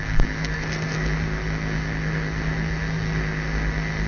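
Steady electrical mains hum from the microphone and sound system. A single sharp click comes about half a second in, after which the hum drops a little in level, and a few faint ticks follow.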